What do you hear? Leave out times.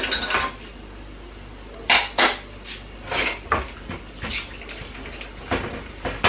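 Wooden spoon knocking and scraping against a ceramic mixing bowl as flour batter is mixed. There are a handful of sharp clinks and knocks, with a softer stretch of scraping in between.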